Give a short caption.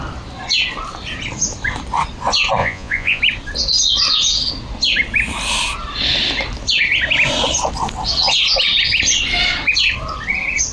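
Goslings peeping in a constant chorus of short high chirps while they feed.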